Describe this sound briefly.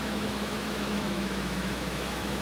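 Steady mechanical hum with a constant hiss, like a running fan or machine.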